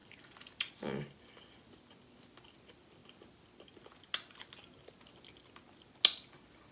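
A person quietly chewing a fried salmon croquette, with a few sharp mouth clicks and a short hummed "mm" about a second in.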